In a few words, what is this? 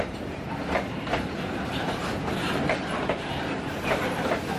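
freight train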